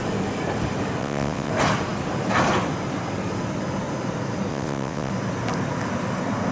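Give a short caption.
Streetcar running on its rails.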